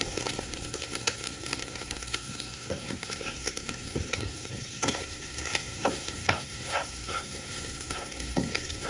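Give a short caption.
Scrambled eggs with ham sizzling in a frying pan, with a spatula scraping and stirring through them in short strokes.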